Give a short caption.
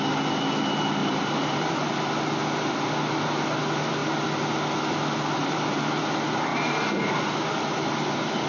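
Haas VF-6 50-taper CNC vertical mill cutting a block of 4140 pre-hardened steel under flood coolant.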